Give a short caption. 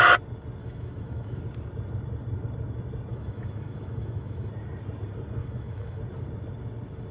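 Steady low diesel engine rumble from the heavy equipment, heard from inside a truck cab.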